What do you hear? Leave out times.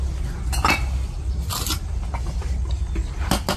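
Bricklaying with a steel trowel: scattered clinks, taps and short scrapes as the trowel picks mortar from a bowl and taps clay bricks into place, over a low steady rumble.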